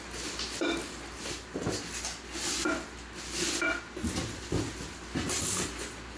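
Glass and metal cookware clinking and knocking as it is handled in its box: about five sharp knocks roughly a second apart, some with a short ring. A brief rustle of plastic wrapping comes about halfway through.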